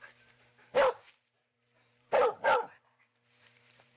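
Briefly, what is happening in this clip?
Dog barking.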